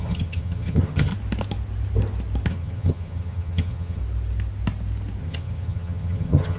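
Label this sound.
stag beetle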